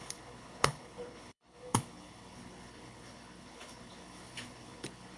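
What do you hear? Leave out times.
A few sharp, scattered clicks and taps over faint hiss, as small drawing supplies (pencil, gel pens, a sharpener) are handled and set down on a sketchpad.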